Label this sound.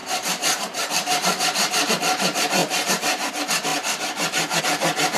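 hand saw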